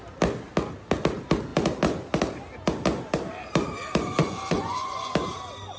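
Aerial fireworks exploding in quick succession: sharp bangs about four a second for the first three and a half seconds, then fewer, with a new volley near the end.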